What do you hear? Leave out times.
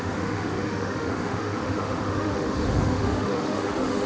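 Ultralight trike's engine running at a steady pitch, with wind rushing past the microphone.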